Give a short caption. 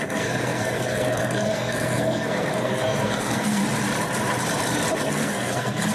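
Rostock delta 3D printer running a print: its stepper motors whine and buzz in tones that keep shifting as the hot end moves over the layer, over a steady mechanical hum.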